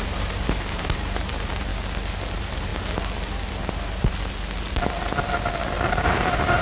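Steady hiss and low hum of an old film soundtrack, with a handful of sharp clicks and pops scattered through it. About four and a half seconds in, a faint steady whine of two tones comes in.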